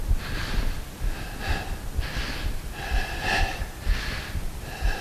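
A man breathing hard in short audible breaths through nose and mouth, a little more than one a second, from the exertion of a set of calf raises.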